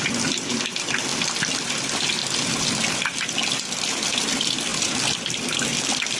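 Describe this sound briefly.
Small waterfall of thin streams and drips falling from a moss-covered rock face onto rocks below: a steady splashing rush, dotted with many small splashes.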